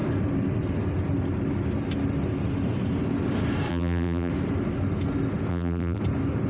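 Car engine and road noise heard from inside a moving car's cabin: a steady low rumble.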